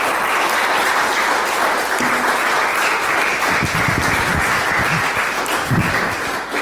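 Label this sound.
applause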